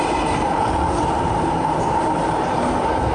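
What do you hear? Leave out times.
R143 subway train running along the station platform, a loud steady rumble of wheels and car bodies.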